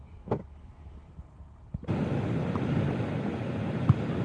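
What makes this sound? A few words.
ocean surf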